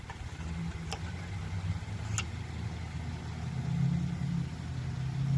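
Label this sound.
car engine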